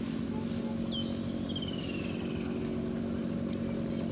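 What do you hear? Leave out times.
Outdoor ambience of a steady low hum with birds calling over it.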